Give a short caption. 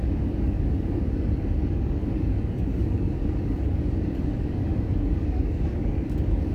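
Steady, deep cabin roar of an Airbus A320 on approach to landing, heard from a window seat over the wing: engine and airflow noise running evenly.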